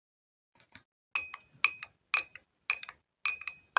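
Metal spoon stirring coffee in a cup, clinking against its sides a little over twice a second with a short ringing tone. It starts about a second in.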